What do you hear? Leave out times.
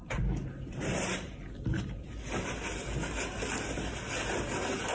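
Paper towel rubbing and rustling as small plastic containers are wiped down with alcohol, with a few short, sharp handling sounds.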